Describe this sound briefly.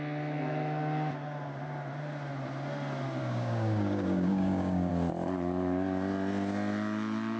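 Tuned Fiat 500 hillclimb racing car's engine revving hard, its pitch climbing through the gears and dropping back on the lift-off and braking for the bends.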